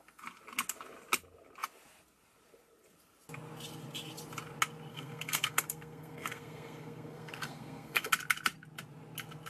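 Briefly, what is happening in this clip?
Plastic keycaps being pressed back onto a mechanical keyboard's switches.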